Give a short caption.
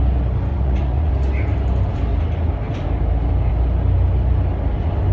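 Volvo D8K six-cylinder diesel of a Volvo B8RLE bus with a ZF EcoLife automatic gearbox, heard from inside the passenger cabin: a steady low idle at a standstill.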